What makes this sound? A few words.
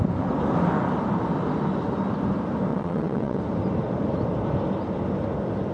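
vehicle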